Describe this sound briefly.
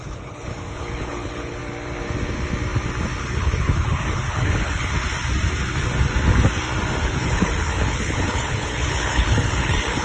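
Wind buffeting the microphone of a moving bike, with a steady hum from the bike's tyres and drive underneath.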